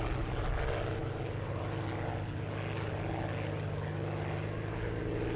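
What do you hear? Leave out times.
Two Supermarine Spitfire Mk IXs' Rolls-Royce Merlin V12 piston engines running together at take-off power as the pair lifts off, a loud, steady drone.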